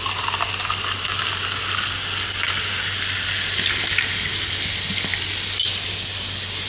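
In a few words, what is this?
fizzy drink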